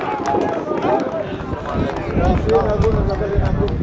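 Several voices shouting and cheering over one another in celebration of a goal, with scattered short sharp clicks.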